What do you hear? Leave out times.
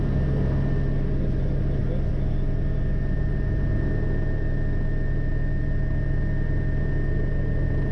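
Agusta AW119's single Pratt & Whitney PT6B turboshaft engine and main rotor running, heard from inside the cockpit: a loud, steady turbine whine over a pulsing low rotor beat.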